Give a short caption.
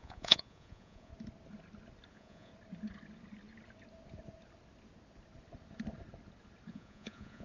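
Underwater sound from a camera in shallow sea.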